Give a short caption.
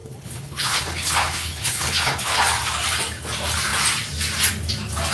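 Water splashing and running in irregular bursts, with a low steady hum underneath.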